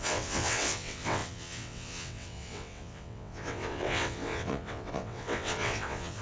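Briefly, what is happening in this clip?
Shrink-wrap plastic crinkling and rustling as a sealed trading-card hobby box is slit open and unwrapped, with scattered clicks and taps from handling the box and card.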